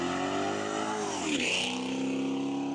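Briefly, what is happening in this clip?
Ford Mustang GT's 4.6 L V8 with a BBK X-pipe and Flowmaster 10 mufflers, loud and raspy, accelerating hard from a launch.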